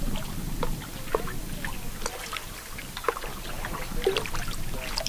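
Canoe being paddled: paddle blades dipping and dripping, with many small, scattered splashes and trickles of water.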